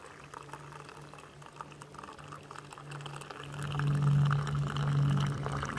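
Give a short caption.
Cowboy coffee being poured from a soot-blackened steel cup into a stainless steel mug, decanted off its settled grounds.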